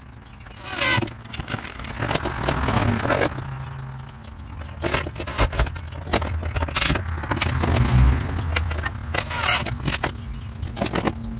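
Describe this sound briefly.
Irregular scraping, clicking and rattling as vinyl siding is flexed apart and a plastic recessed outlet box is worked into the wall opening.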